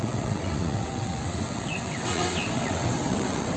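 Isuzu FTR car-carrier truck's diesel engine rumbling steadily with tyre and traffic noise as it drives past close by on a busy road. A few faint high chirps come about one and a half seconds in.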